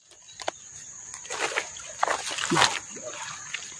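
A steady high-pitched insect drone, with a few short rushing bursts and brief low grunts in the middle.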